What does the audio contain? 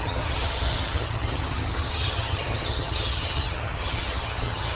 Soundscapes > Urban
AMBSubn Street cleaner and small murmuration of starlings near the suburbs, Karlskrona, Sweden
Recorded 09:48 03/06/25 It’s actually on a forest trail but closeby is a road and parking lot that gets cleaned back and forth by a street sweeper. While the murmuration is constant, the sweeper sometimes goes away to another road. The forest also has other birds and in the beginning there’s some short hammering. Zoom H5 recorder, track length cut otherwise unedited.
Murmuration, Sweeper, Sweden, Morning, Karlskrona, Bergsa, Starlings, Suburbs, Noisy, Street, Field-Recording, Road, Cleaner